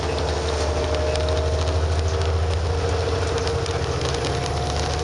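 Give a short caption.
Inside a moving Grande West Vicinity transit bus: its Cummins ISB6.7 diesel engine and driveline give a steady low rumble. A thin whine rises slowly in pitch as the bus drives on, and scattered rattles and clicks come from the interior fittings.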